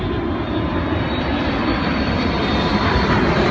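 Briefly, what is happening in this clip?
Jet flyover of a large four-engine airliner with a formation of small jets, growing steadily louder as they approach.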